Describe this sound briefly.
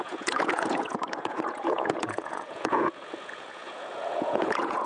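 Rising air bubbles heard underwater, a crackling, gurgling rush in two long surges with a short lull between them, typical of a scuba diver's exhaled bubbles.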